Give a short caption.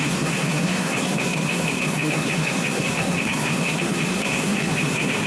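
An insect trilling, a rapid run of short pulses at one steady high pitch, over a steady background hiss.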